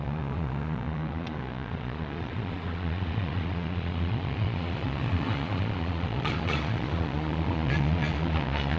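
Portland Streetcar running along its rails: a steady rumble with a low motor hum, getting somewhat louder about halfway through, and a few sharp clacks of the wheels over rail joints about six and a half and seven and a half seconds in.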